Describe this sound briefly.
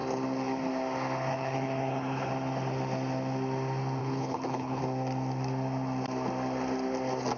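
Neuton CE6.2 36-volt cordless electric lawn mower running under load while mowing: a steady motor-and-blade hum with scattered ticks.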